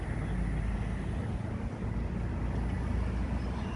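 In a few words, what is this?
wind noise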